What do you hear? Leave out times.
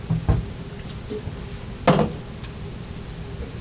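Steady room hiss with two short knocks, as of something set down on a hard surface.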